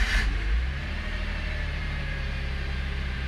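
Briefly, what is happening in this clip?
1991 Ford Scorpio Cosworth's 2.9-litre 24-valve V6, heard from the driver's seat.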